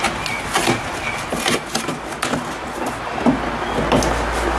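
Cardboard box being opened by hand: an irregular run of sharp taps, clicks and short scrapes as the flaps and packaging are handled. A low rumble joins about three and a half seconds in.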